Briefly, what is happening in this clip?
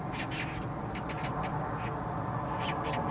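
Birds calling in runs of rapid, harsh short notes, several bouts one after another, over a low steady hum.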